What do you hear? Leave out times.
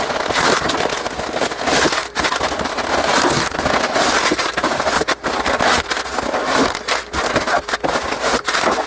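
Newspaper packing paper crumpling and rustling continuously as it is pulled off diecast toy trains.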